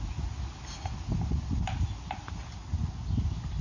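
Uneven low rumbling noise with a few short, sharp clicks about halfway through.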